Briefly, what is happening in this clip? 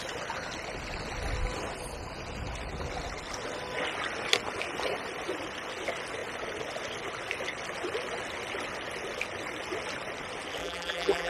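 Small river running steadily over its bed, a constant rush of flowing water.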